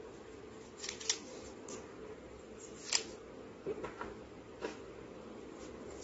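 Small plastic toy chairs clicking and tapping as they are pulled apart from a stack and set down on a table: about half a dozen short, light clicks spaced irregularly over a faint steady room hiss.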